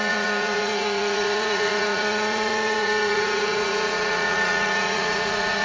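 Adirondack Thunder's ice-hockey goal horn blowing one long, loud, steady blast, several pitched tones sounding together as a chord.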